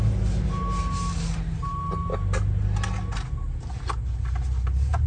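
Reversing alarm on a construction vehicle, beeping at one steady pitch about once a second over the low rumble of a heavy engine. The beeps sound about four times, the last fainter, then stop a little past halfway. Short clicks and knocks of gear being handled sound through it.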